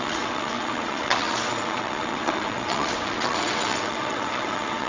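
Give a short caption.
Poreba TPK-80/3M heavy engine lathe running under power, a steady hum with several fixed tones.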